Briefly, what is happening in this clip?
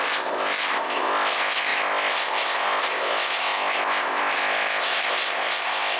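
Piston engine and propeller of an aerobatic biplane flying a display overhead: a steady engine note that wavers slightly in pitch.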